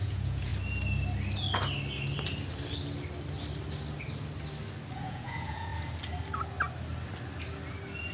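Hens making short, high calls as they feed, with a few sharp clicks over a steady low hum.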